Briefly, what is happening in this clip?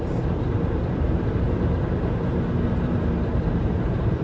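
Scania K320UA articulated bus engine running steadily, heard from inside the passenger cabin as a low, even rumble.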